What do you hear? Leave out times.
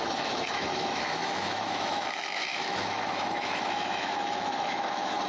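Diesel engine of a loaded 1993 Mack RD dump truck (300 Econodyne) running under load, heard from inside the cab.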